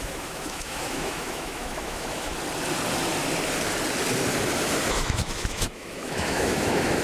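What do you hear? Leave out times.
Waves washing onto the shore, with wind buffeting the microphone in a loud, steady rush.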